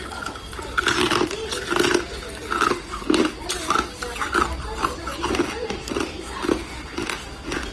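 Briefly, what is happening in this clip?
Ice cubes being bitten and crunched between the teeth, an irregular run of crisp cracks and crunches.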